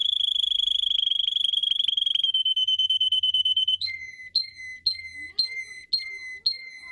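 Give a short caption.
Domestic canary singing.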